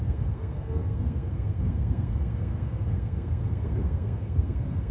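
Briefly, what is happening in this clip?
Hankyu electric train running along the platform: a steady low rumble of wheels on rail with a motor whine that rises in pitch as it picks up speed.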